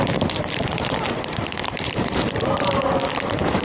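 Live sound from a football pitch: distant shouts and calls of players, one longer call near the end, over steady wind noise on the microphone with frequent crackling clicks.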